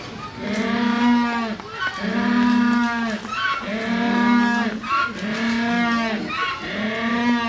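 Humboldt penguins braying in the head-up ecstatic display: five long, donkey-like brays, each about a second, with short breaths between.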